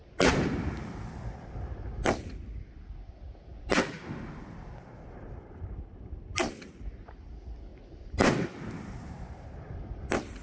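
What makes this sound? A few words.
fireworks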